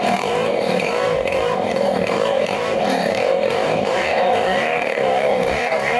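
Stihl 070 chainsaw, a large two-stroke saw, running at high revs while cutting down through a thick mango trunk. The engine pitch keeps wavering up and down as the chain bites and the load changes.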